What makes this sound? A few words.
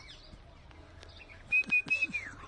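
bird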